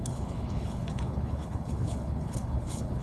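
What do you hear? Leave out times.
Small hand ratchet clicking in short, uneven runs as a hex-bit socket backs out the last bolt holding the shifter to a T56 transmission.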